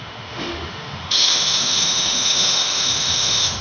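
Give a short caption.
Small 12-volt DC submersible pump running dry in air, buzzing with a high whine in two timed bursts as the dispenser board switches it on and off.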